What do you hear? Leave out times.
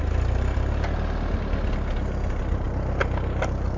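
1948 Ford 8N tractor's four-cylinder flathead engine running steadily with the PTO engaged, turning a Woods M5 rotary cutter.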